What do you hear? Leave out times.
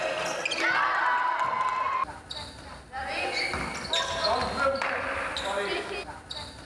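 Basketball bouncing on an indoor court during play, with players' voices calling out, echoing in a large sports hall.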